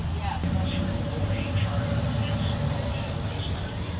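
School bus engine and road noise heard from inside the cabin: a steady low rumble with a faint steady tone above it for most of the time.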